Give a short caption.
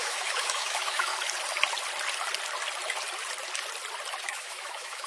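Babbling stream of running water, a steady splashing rush that fades out gradually.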